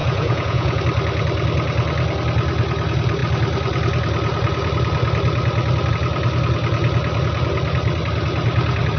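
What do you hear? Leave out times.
Kubota L1500 compact tractor's diesel engine idling steadily with a fast, even knock.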